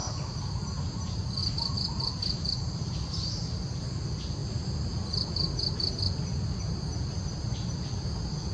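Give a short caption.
Insects chirping outdoors.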